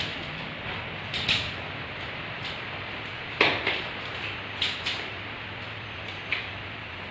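Aluminium (duralumin) tent pole sections clacking and snapping together as the folded pole is shaken out and assembled: a string of separate sharp metallic clicks, the loudest a little under three and a half seconds in, with a short room echo.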